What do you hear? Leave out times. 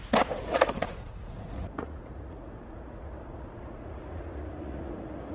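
Skateboard wheels rolling through a concrete bowl, with sharp clacks of the board hitting concrete and coping.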